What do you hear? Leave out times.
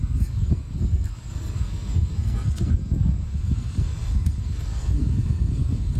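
Steady low rumble of wind on the microphone.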